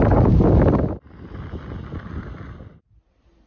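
Wind buffeting the camera microphone: a loud, rumbling gust that drops abruptly about a second in. Weaker wind noise follows and dies away about two and a half seconds in.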